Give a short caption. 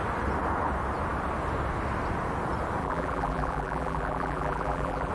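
Small tractor's engine running steadily at a distance as it works the field soil, heard as a low continuous rumble.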